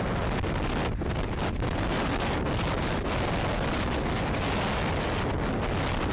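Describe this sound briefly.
Loud, steady wind rushing over a bicycle-mounted action camera's microphone as the bike rides along the road.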